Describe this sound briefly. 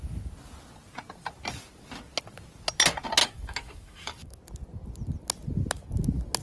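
Cookware and utensils being handled: a string of sharp clicks and knocks.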